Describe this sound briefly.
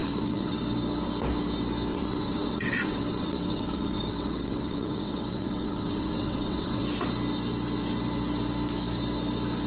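Bread slices frying in a nonstick pan with a faint steady sizzle, while a metal fork scrapes and taps against the pan now and then.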